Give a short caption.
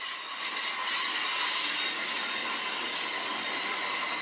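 Two coupled Heathrow Express Class 332 electric units rolling slowly round the curve into the platform, their wheel flanges squealing against the rail in several high steady tones over the rumble of the wheels: a horrible flange squeal.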